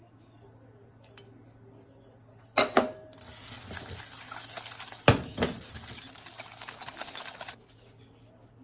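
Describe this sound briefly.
Scattered light clicks and knocks of small hard objects being handled, over a steady low hum.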